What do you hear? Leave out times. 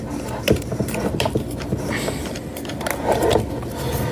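Hard toy parts clicking and tapping as the capture gear is worked onto a Stegosaurus action figure.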